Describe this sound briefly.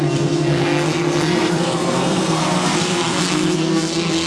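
Engines of several small hatchback race cars running together, a steady sustained engine sound that hardly rises or falls in pitch.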